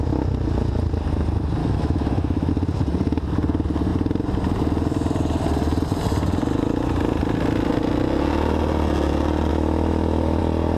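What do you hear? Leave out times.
Quad bike engine heard from on board, running under throttle on a snowy track, its pitch rising and falling as the throttle is worked.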